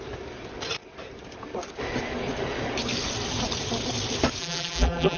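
Water running from a kitchen tap into a stainless steel sink, starting about two seconds in, after a few light knocks.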